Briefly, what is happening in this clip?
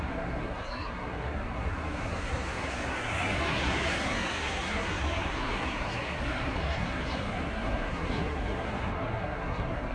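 Bulk carrier passing close by: a steady low rumble from its engine and the water moving along its hull.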